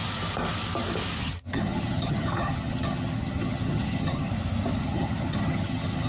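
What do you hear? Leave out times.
Beef cubes sizzling steadily as they fry in hot oil in a pot, with a wooden spatula now and then clicking and scraping against the pot as the meat is stirred.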